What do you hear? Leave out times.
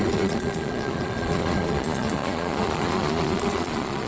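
Hat-factory workshop machinery running.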